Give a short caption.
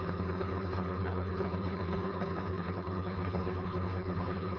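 DJI Phantom quadcopter's propellers and motors humming steadily while it hovers, loud and close on its onboard camera.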